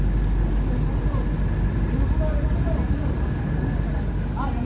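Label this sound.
truck engine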